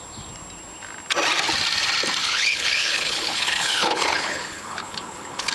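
Electric RC touring car, an Associated RC10 TC3, taking off about a second in: its motor whines, rising then falling in pitch, over a hiss of tyres on asphalt. The sound eases off after about three seconds.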